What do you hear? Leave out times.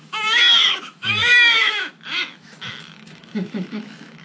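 Newborn baby crying.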